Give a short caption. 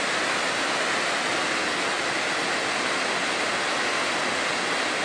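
Waterfall pouring over sandstone ledges into a pool: a steady, loud rush of falling water.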